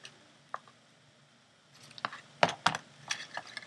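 Scissors trimming the ends of a seam-binding ribbon bow and being put down on a cutting mat, among small clicks and taps of hands handling a paper box. Two sharp clicks close together about two and a half seconds in are the loudest, followed by a run of lighter clicks.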